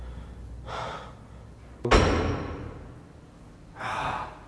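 A door slamming shut about two seconds in: one sharp bang with a short echoing tail. Loud breaths come a second before and two seconds after it.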